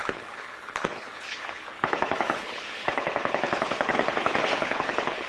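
Gunfire in a firefight: a few separate single shots, then about two seconds in a rapid, continuous stream of automatic machine-gun fire that grows heavier about a second later.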